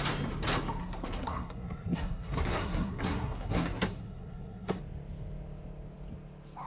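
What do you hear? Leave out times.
Scrap metal piled in a pickup bed clanking and scraping in several short bursts as the load is handled and shifted.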